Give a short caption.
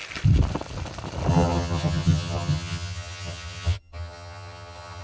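Ham and onions sizzling in a camping pan over a small flame, with gusts of wind rumbling on the microphone.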